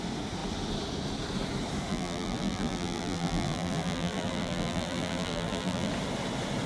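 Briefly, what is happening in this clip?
Small waterfall and stream of water rushing over rock ledges into a pool, a steady even rush.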